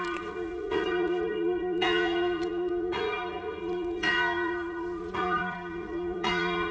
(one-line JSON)
{"title": "Trsat, Chathedral, the bell", "date": "2008-05-12 20:00:00", "description": "Bell ringing @ Trsat (Rijeka. HR).", "latitude": "45.33", "longitude": "14.46", "altitude": "132", "timezone": "Europe/Zagreb"}